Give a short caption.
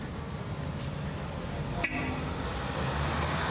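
Classic Mercedes-Benz SL roadster's engine accelerating away from a standing start and passing close by. Its pitch rises.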